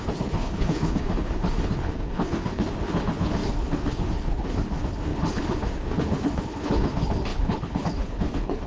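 Two trains passing at speed: a rake of BCNAHL covered freight wagons runs past close alongside, heard from the open door of a moving passenger coach. It makes a steady heavy rumble with rapid clickety-clack of steel wheels over rail joints.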